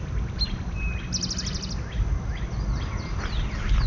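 Birds calling: a quick high trill, then several short, downward-sweeping chirps, over a steady low background rumble.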